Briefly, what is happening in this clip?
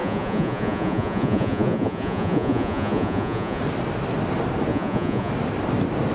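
Wind buffeting the microphone over a steady low rumble of ships moving through sea ice, with brief crackling now and then.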